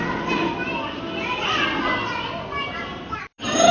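A group of young children's voices chattering and calling out over one another, with adults' voices among them. The sound cuts out sharply for a moment near the end, and a louder sustained tone begins.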